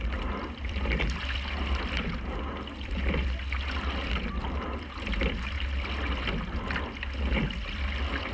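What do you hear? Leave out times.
A quad sculling shell under way, heard from a GoPro mounted on the boat: water rushing along the hull over a heavy, steady low rumble, swelling in regular surges with the rowing strokes.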